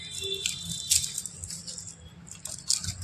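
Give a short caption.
Small splashes and drips of water as a hand stirs and rinses soaked cashews in a steel bowl, with scattered light clicks and clinks.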